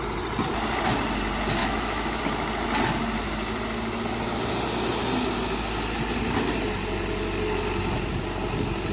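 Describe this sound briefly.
Caterpillar E120B excavator's diesel engine running steadily while it digs, its note shifting now and then.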